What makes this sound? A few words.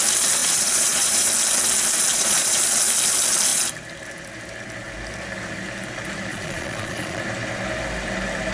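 washing machine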